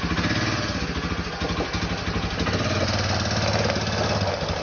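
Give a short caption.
ATV (quad) engine running as the machine drives slowly, its note rising and falling a little with the throttle.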